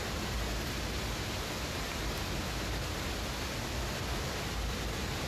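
Steady rushing of a mountain stream: an even hiss of flowing water with a low rumble beneath it.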